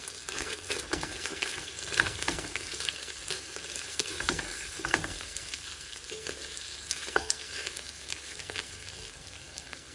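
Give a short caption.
Chicken pieces sizzling in oil in a stainless steel pressure cooker pot, stirred with a wooden spatula that knocks and scrapes against the chicken and the pot.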